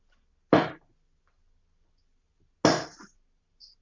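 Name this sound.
dartboard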